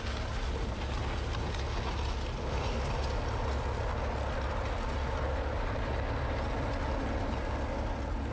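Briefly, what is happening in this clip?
1943 Fordson Model N's 4.4-litre four-cylinder petrol/TVO engine running steadily under load as it pulls a two-furrow trailed plough through the soil.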